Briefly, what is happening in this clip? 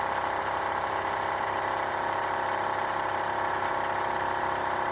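A few faint clicks.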